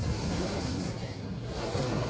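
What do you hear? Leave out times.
Autorack freight cars rolling past close by: loud, steady rumble and rattle of steel wheels on rail, broken by repeated clacks as the wheel sets pass.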